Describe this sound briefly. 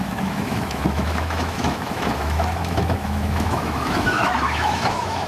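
Heavy diesel engine of earthmoving machinery running steadily under load.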